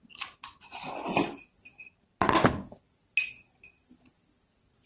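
Kitchen utensils and spice containers being handled: a few light clicks and a short scrape, then a sharp clack about two and a half seconds in and a smaller clink a second later.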